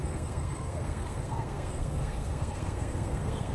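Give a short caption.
House crow cawing.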